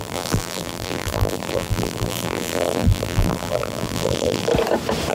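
Soft rustling and scattered light knocks and bumps of a phone being handled and people shifting about, with two firmer thumps a little past three seconds in.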